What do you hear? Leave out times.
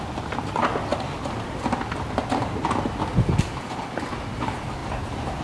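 Hoofbeats of a ridden horse trotting on the sand footing of an indoor arena, a series of light thuds.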